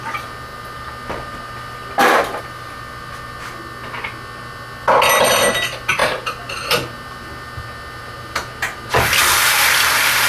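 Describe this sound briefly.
A few short clinks of dishes.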